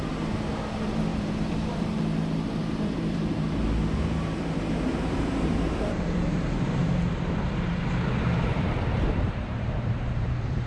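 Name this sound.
vehicle engine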